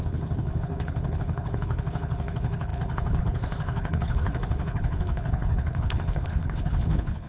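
A motor running steadily with a low drone, with scattered light clicks over it. A louder thump comes about six and a half seconds in, after which the drone is a little quieter.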